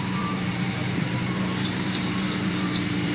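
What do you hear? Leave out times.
Steady low mechanical hum with a constant drone, unchanging throughout, over a faint background hiss.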